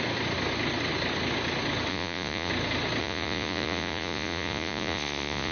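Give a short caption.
Hino FM 260 TI truck's turbo-diesel engine running steadily, driving the loader crane's hydraulics during a lift.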